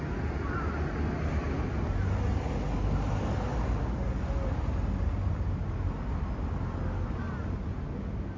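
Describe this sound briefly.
Steady road-traffic noise from cars, with a low rumble.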